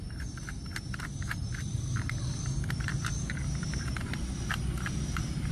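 Small screwdriver turning the screw on the plastic underside cover of a Plarail toy train, a run of small irregular clicks, several a second. A steady low rumble runs underneath.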